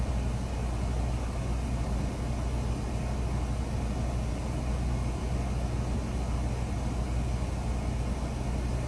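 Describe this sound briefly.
Steady low engine rumble running without change.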